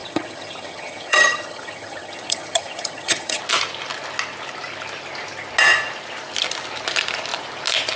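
Eggs cracked on a glass mixing bowl: two sharp knocks with a short glassy ring, about a second in and about five and a half seconds in, each followed by lighter clicks of shell being pulled apart. Under them is the faint steady sizzle of sliced potatoes frying in oil.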